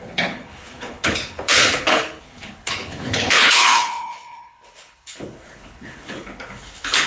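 Steel bar clamps being loosened and pulled off a wooden carcass: a run of metal clanks and clicks, the loudest about three and a half seconds in leaving a ringing tone that fades after a second or so.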